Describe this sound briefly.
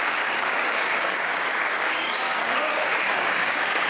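Audience applauding steadily.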